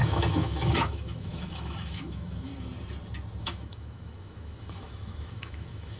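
Short crackly rustling of a hand tossing masala-coated elephant foot yam slices in a large pot for about two seconds. After that it is quieter, with a faint steady high-pitched insect hum that fades in and out over a low hum.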